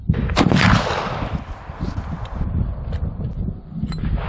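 A single shot from a J. P. Sauer und Sohn single-shot stalking rifle firing a black-powder 11 mm Mauser cartridge, less than half a second in, followed by an echo that dies away over about a second. A second rush of noise builds near the end and is cut off by a sharp click, over a low wind rumble.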